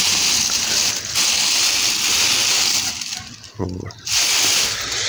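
Dried birch leaves rustling as a hand rummages through bunches of dried birch branches, easing off briefly about three and a half seconds in.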